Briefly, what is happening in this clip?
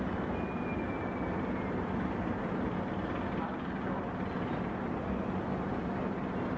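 Steady low hum of ship machinery from a destroyer and its harbour tug moving slowly past.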